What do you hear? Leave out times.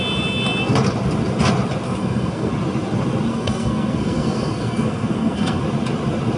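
Diesel engines of a JCB 3DX backhoe loader and a farm tractor running steadily.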